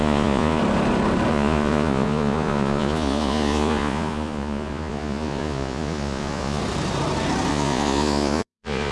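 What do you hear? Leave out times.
Go-kart engine running steadily under throttle, heard close up from the driver's seat as the kart laps the track.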